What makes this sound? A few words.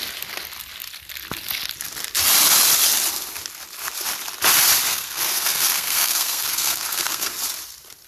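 dry leaves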